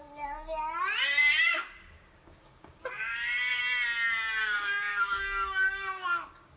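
A tabby-and-white cat meowing loudly in two long, drawn-out calls. The first rises in pitch and breaks off about two seconds in; the second is held for about three seconds and sags in pitch at the end.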